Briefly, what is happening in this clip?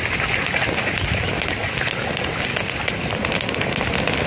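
Wood fire crackling, with irregular sharp pops.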